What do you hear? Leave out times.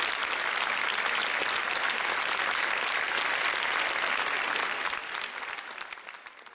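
Large audience applauding.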